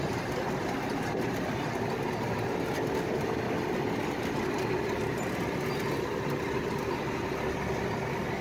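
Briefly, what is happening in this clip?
A 1991 BMY M925A2 military 6x6 truck's diesel engine runs steadily under load, crawling over sand and gravel with a Jeep on tow, alongside the rumble of its tyres.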